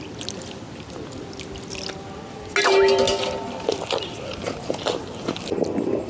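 Hand-turned stone grinder working a wet batter of soaked rice, arrowroot and grated coconut: the stone pestle rolls and squelches in the stone mortar. About two and a half seconds in, a sudden loud pitched sound lasts under a second.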